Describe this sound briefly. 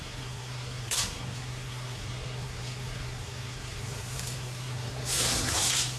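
Electric fan humming steadily.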